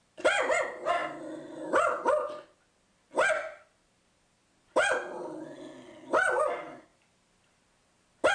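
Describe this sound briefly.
Pug mix alarm-barking at a stranger at the door, in about six volleys of rapid barks separated by short quiet gaps.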